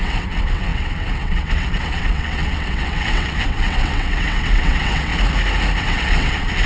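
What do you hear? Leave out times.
A car cruising along a road, heard from inside the cabin.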